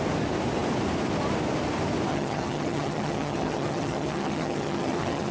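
Niagara River rapids rushing: steady, loud whitewater noise with no let-up.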